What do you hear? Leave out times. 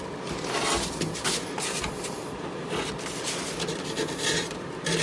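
A small blade scraping and carving the edges off a Bondo body-filler head post in short, irregular strokes. The filler is still warm and not fully cured, so it shaves off easily.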